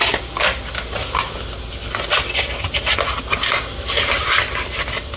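Polymer banknotes being handled and flicked through by hand, making short, irregular crisp rustles and crackles.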